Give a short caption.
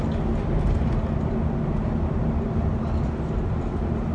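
Interior of an Alexander ALX400 double-decker bus on the move: its Volvo B7TL 7.2-litre diesel engine running under way with road and tyre noise.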